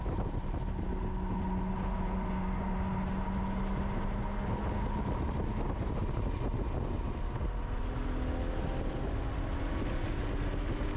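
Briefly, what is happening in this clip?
Lotus sports car heard from inside the cabin on track at speed, its engine pulling hard up through the revs with heavy wind and road noise. The engine pitch climbs, drops back at a gear change, and climbs again.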